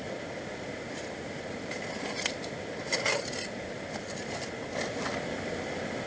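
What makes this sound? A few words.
stream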